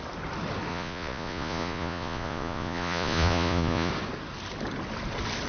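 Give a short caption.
Ocean water washing and splashing close to the microphone, with wind buffeting it. The wash swells louder a few times.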